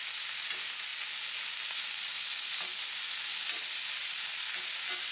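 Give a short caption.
Food sizzling steadily in an oiled frying pan, with a few faint clicks of a utensil.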